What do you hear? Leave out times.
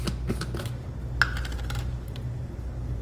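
Light, irregular clicks and taps from a spice jar and measuring spoon being handled while dried Italian seasoning is measured out, over a steady low hum.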